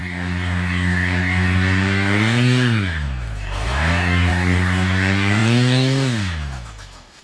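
An engine running, revved up twice: each time its pitch climbs, holds briefly and drops back. It fades in at the start and fades out near the end.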